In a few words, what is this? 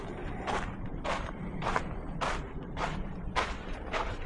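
footsteps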